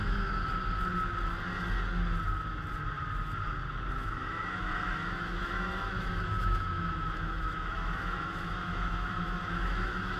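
Polaris snowmobile engine running steadily under way, with a constant whir from the drive and track. The engine pitch rises and falls slightly as the throttle changes.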